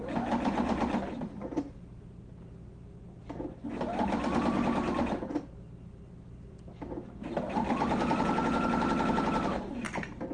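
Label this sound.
sewing machine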